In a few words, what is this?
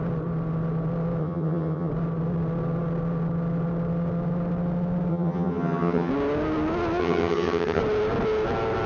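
race car engine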